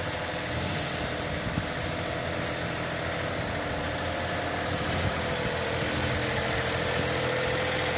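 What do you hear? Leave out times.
A Toyota T100 pickup's 3.0-litre V6 runs at low speed as the truck rolls by, with a steady engine hum.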